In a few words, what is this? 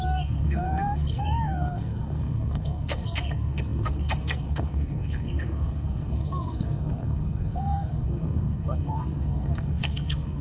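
monkey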